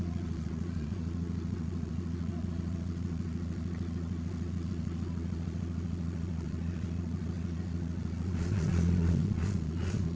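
An engine runs steadily with an even low drone. About eight and a half seconds in, a baby monkey gives a few loud cries over it.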